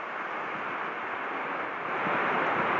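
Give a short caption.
Boeing 747's four jet engines running as the airliner rolls along the runway.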